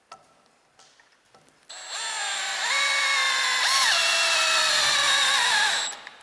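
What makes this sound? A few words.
cordless drill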